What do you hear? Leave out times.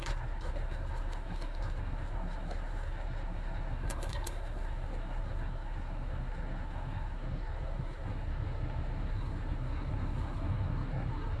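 Two-stroke Detroit Diesel engine of an old truck running steadily, heard from inside the cab, with a few light clicks over it.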